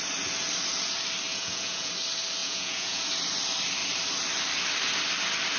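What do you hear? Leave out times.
Vacuum cleaner switching on and running steadily.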